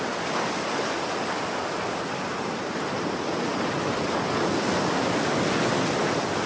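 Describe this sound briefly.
Ocean surf.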